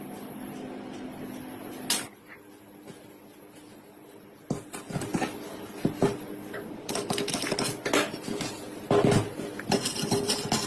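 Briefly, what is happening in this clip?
Scattered metal clanks, taps and scrapes from an old electric water pump being taken apart by hand.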